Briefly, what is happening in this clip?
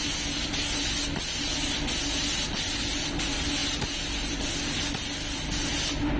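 Gravity-feed spray gun hissing as clear coat is sprayed over pearl-white paint.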